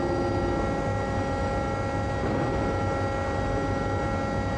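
Weingaertner rotor lathe cutting a steel progressive cavity pump rotor: a steady machine hum with several held tones, and a brief rush of cutting noise about halfway through.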